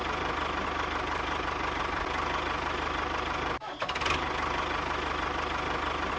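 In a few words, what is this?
engine sound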